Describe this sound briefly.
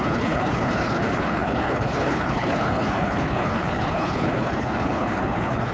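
Semi trucks' diesel engines running as the tractors roll slowly past, heard in three separate takes with abrupt changes at the cuts.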